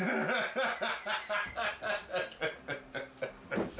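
Hearty laughter: a run of quick chuckles, about four a second, loudest at the start.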